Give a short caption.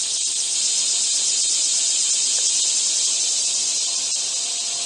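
Dense insect chorus of crickets and katydids making a steady, high-pitched buzzing hiss.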